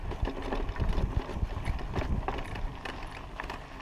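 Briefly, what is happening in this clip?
Raleigh Ascent mountain bike rattling and clattering as it rides over a rough dirt road, with many short knocks over a steady low rumble.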